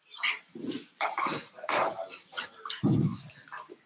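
Indistinct room noise in short, broken bursts: scattered voices and small knocks, with a loud low thump about three seconds in.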